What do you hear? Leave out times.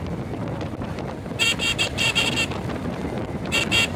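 Wind buffeting the microphone and road noise from riding in traffic.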